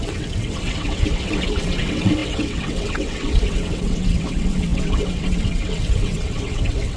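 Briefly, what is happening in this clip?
Steady rush of running stream water that swells and fades, with a few sharp clinks of a spoon and fork against a metal camping pan.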